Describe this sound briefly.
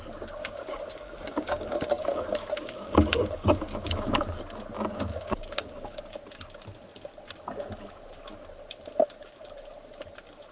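Underwater speargun shot.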